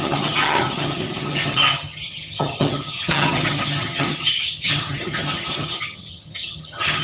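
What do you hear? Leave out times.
Kitchen scissors snipping through a catfish's skin, a quick run of sharp cuts.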